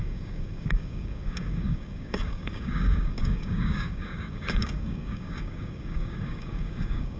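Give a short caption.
Snowboard scraping and sliding over packed snow in uneven spells.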